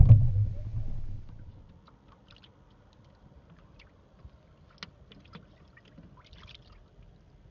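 Water slapping against a wooden sailing canoe's hull close to the microphone: a loud low rumble with knocks that stops about one and a half seconds in. After that come only faint small ticks and splashes of water lapping at the hull on calm sea.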